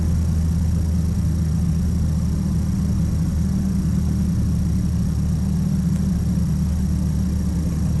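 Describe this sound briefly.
Ikarus C42 microlight's engine and propeller running steadily in flight, heard from inside the cockpit.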